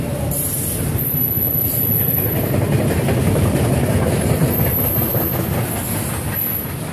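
Container freight train rolling past: a steady rumble and clatter of wagon wheels on the rails, with thin high squeals coming in briefly a few times.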